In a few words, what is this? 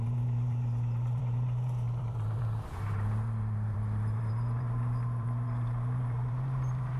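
truck engine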